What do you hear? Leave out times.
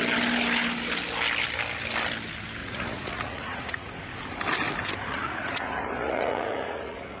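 A World War Two-era propeller warbird's piston engine drones overhead.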